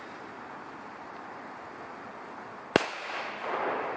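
A single sharp, loud bang from a flash-powder mini firecracker about three seconds in, followed by a strong echo that swells back about a second later.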